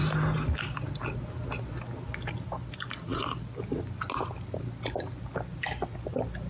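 Close-up mouth sounds of a man eating and drinking: soft chewing and wet clicks, then gulps as he swallows iced tea from a glass, irregular, about one a second. A low steady hum sits underneath.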